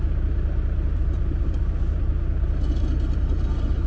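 The Volvo's engine running steadily at idle, an even low drone with no changes in speed.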